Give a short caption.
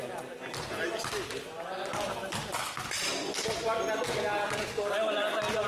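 Basketball bouncing on a sports-hall floor, a series of irregular thuds with hall echo, amid overlapping voices.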